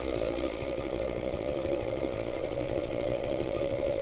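Bajaj Pulsar NS200's single-cylinder engine idling steadily.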